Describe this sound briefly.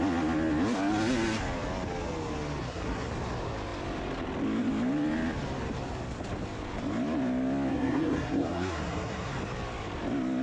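Yamaha YZ250-series 250cc two-stroke dirt bike engine revving up and down again and again as the throttle is opened and shut.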